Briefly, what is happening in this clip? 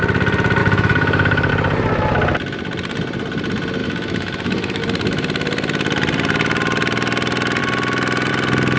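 Kubota walking tractors' single-cylinder diesel engines running hard under load, hauling rice-laden trailers through soft mud.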